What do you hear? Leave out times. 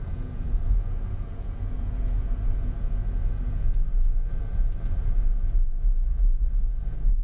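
Timber truck's diesel engine running under load from its hydraulic log-loading crane: a heavy steady rumble that swells and eases several times as the crane works, with a thin steady whine above it.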